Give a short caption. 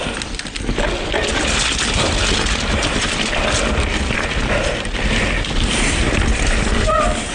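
Mountain bike descending rough, rooty singletrack: tyres rolling over dirt and rock with a constant rattle of knocks and clicks from the bike, under a low rumble of wind on the microphone.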